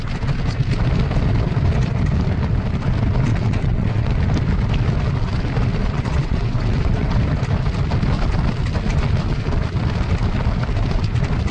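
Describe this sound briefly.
Wind and road noise of a car driving at speed, heard from inside the cabin.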